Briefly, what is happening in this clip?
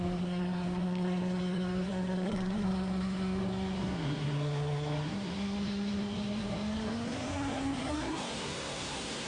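Turbocharged LS1 V8 of a 1999 Camaro Z28 running on a chassis dyno at 10 psi of boost. Its revs fall, jump abruptly, hold steady.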